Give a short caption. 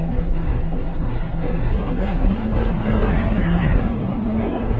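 City bus driving along a street, heard from the driver's cab: steady engine and road rumble with occasional rattles.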